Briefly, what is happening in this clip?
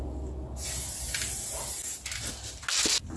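Aerosol spray paint can hissing as paint is sprayed: a few short blasts.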